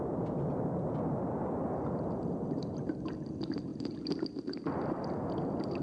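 A loud, explosion-like roar of noise that began suddenly just before, with scattered crackles and a faint thin whistle in its second half; the deepest part of the roar drops away about five seconds in.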